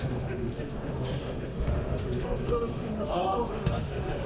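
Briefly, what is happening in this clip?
Futsal match in a sports hall: the ball thudding on the court and off players' feet.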